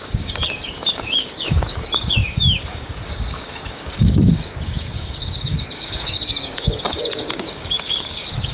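Small birds singing, several short chirps and warbles with a fast trill near the middle, over low dull thumps, the loudest about halfway through.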